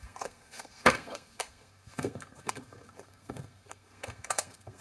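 Scattered light clicks and knocks of a plastic yogurt tub being handled and put away in a fridge, the sharpest knock about a second in.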